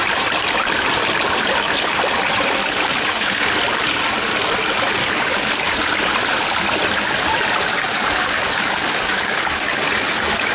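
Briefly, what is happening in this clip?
Shallow stream running and trickling over rocks in a steady rush.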